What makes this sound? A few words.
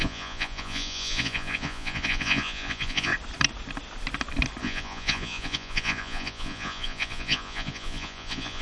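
footsteps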